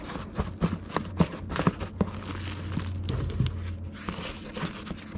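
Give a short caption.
Packing peanuts being put into a cardboard shipping box around an item to hold it in place: an irregular crinkling rustle with many small crackles and clicks.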